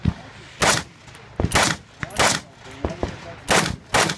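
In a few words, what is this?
rifle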